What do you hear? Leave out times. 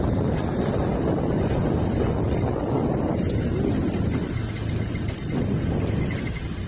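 Wind buffeting the microphone over the low rumble of a moving vehicle, swelling and easing with a few brief lulls.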